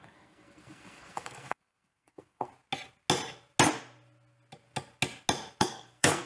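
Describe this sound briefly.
Pneumatic air hammer chattering against a pin in a tractor parking-brake ratchet assembly, in bursts.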